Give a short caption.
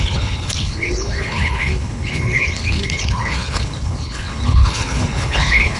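Small birds chirping faintly in many short, quick calls over a low outdoor rumble.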